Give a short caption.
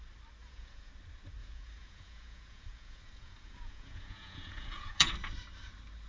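Wind rumbling on the microphone while riding a 1986 Gradio triple chairlift.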